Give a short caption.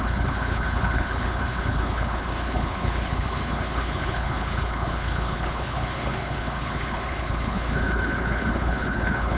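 1990 Jeep Wrangler YJ's 2.5-litre four-cylinder engine idling steadily, breathing through a new quiet-flow muffler.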